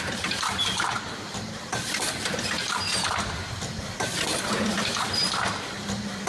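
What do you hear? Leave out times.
CP3004 four-lane K-cup filling and packing machine running at speed.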